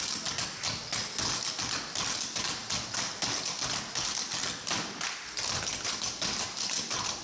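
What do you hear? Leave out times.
A team of cloggers dancing an a cappella routine: the metal taps on their clogging shoes striking a wooden floor in a fast, dense, rhythmic clatter, with a couple of brief breaks.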